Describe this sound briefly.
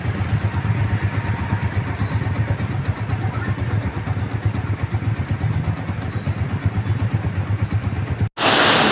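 Slow traffic of many motorcycles and cars: a steady low hum of idling and crawling engines.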